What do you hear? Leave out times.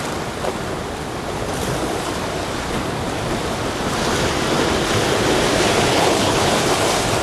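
Ocean surf.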